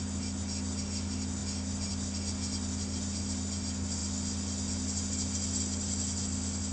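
Airbrush spraying: a steady hiss of air and paint that swells slightly about four seconds in, over a constant low hum.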